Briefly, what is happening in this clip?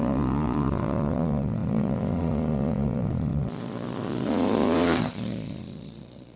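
Yamaha Ténéré 700 parallel-twin engine, on a build made louder, being ridden and revved on a dirt track, its note rising and falling.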